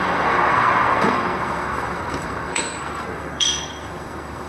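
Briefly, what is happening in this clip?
A wrench clinking on the steel guide-pin bolts of a VAZ 2110's front brake caliper as it is tightened and taken off.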